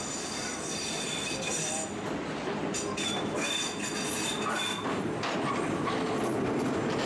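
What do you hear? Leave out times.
Vintage New York City subway train rolling into an elevated station.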